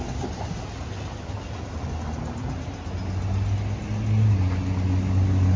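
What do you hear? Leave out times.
Traffic on a wet street.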